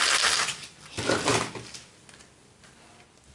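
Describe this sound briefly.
Plastic and foil surprise-egg wrappers crinkling and tearing as they are opened by hand, in several bursts with short pauses between them.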